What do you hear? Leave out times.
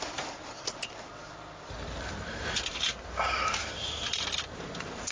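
Inside a 2016 Honda Vezel RS as it parks. Engine and road rumble fade as the car slows.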